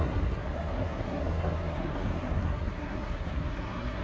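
Steady low rumble of traffic on a city street.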